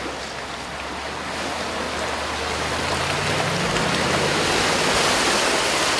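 Range Rover Sport wading through a shallow creek: water splashing and rushing against its bumper and wheels over the low, steady note of its supercharged V8, which climbs a little about halfway through. The splashing grows louder toward the end.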